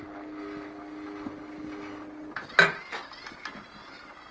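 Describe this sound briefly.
Stepper motors of a homemade robotic arm driving its joints, a steady hum at a fixed pitch.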